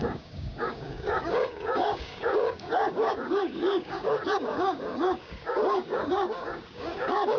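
A Kangal shepherd dog barking continuously in a rapid run of short barks, about two to three a second.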